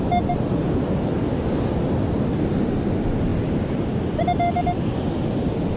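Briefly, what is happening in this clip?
Steady surf and wind noise, with a metal detector sounding quick runs of short beeps in about four bursts as it signals a metal target.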